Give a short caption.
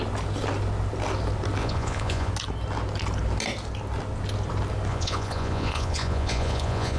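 Close-miked eating by hand: wet chewing and biting, with crunches and many small clicks of fingers and food against steel plates, over a steady low hum.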